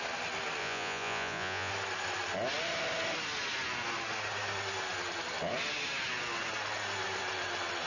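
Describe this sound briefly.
Small single-cylinder engine of a Rotop PA 90 running, its pitch rising and falling several times as the throttle is worked.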